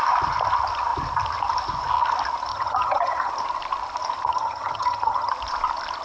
Rukliai, Lithuania, lake Giedrys underwater